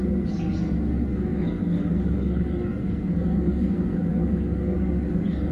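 Steady low mechanical rumble. A few short bird chirps sound in the first second.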